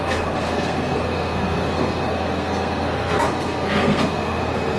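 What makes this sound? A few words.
room hum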